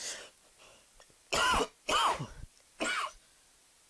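A person coughing three times in quick succession, starting about a second in.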